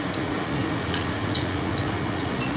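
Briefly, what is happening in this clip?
A few faint, light clicks as metal tweezers handle a small copper piece, over a steady low hum.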